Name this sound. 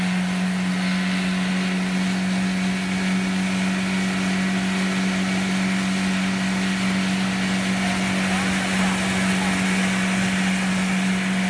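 boat motor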